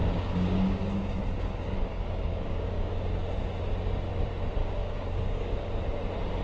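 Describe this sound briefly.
Motorcycle engine running at road speed under wind and road noise on a rider's microphone.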